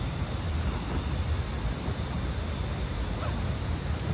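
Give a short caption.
Night insects chirping steadily over a continuous hiss, with short high calls coming and going and a couple of faint knocks.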